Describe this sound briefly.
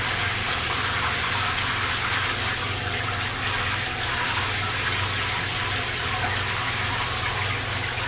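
Water from a shower spraying steadily into a shallow bathtub, a constant even splashing hiss.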